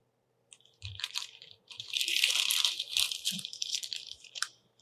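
A plastic shopping bag of artificial snow crinkling and rustling as it is handled and dug into, in irregular bursts that are loudest from about two to three seconds in.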